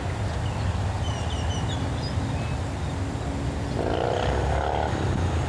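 Outdoor marsh ambience: a steady low rumble, with a few faint high bird chirps about one and a half seconds in. About four seconds in comes a low, drawn-out call or voice lasting about a second, the loudest sound.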